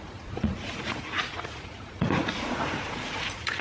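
Handling of a cardboard gift box being opened: a few soft knocks and a louder thump a little past two seconds in, with faint rustling of paper.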